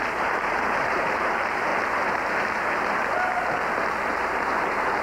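Audience applauding steadily, the even patter of many hands clapping together.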